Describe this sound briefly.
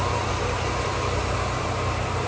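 Counter-rotating brush (CRB) floor machine running steadily, its cylindrical brushes scrubbing a greasy terrazzo kitchen floor.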